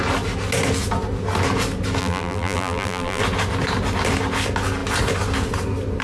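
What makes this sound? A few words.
wiping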